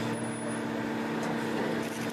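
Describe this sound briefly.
A steady machine hum, several constant low tones over a broad hiss.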